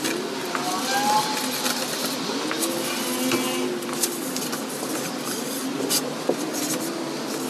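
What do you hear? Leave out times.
Folded cotton rag wiping wet oil-and-varnish finish onto a sanded wooden board: a soft, faint rubbing and scuffing, with a few light ticks.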